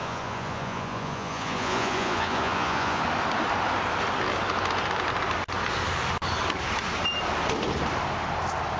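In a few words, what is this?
traffic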